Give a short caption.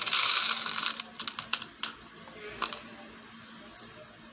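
Small fan-shaped gold-tone metal charms clinking and clattering as they are handled and dropped into a plastic compartment box of loose charms.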